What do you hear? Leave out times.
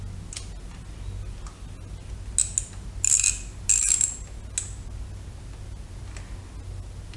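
Ratchet wrench on the rear engine-balancer pinch bolt of a 2005 Yamaha FJR1300: scattered metallic clinks and short ratcheting clicks as the bolt is tightened to hold the balancer's new setting.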